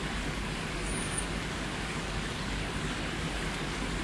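Steady background hiss with no speech: an even, featureless noise, with a brief faint high tone about a second in.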